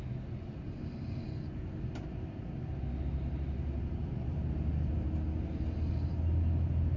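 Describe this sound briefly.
Steady low engine drone and road rumble inside a Scania multi-axle coach at highway speed.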